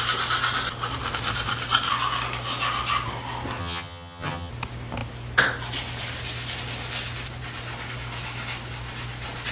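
Teeth being brushed: a toothbrush scrubbing back and forth in a foamy mouth in quick repeated strokes, with one short louder sound a little under five and a half seconds in.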